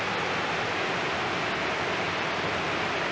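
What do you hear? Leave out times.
Steady, even rushing of flowing water, with no change throughout.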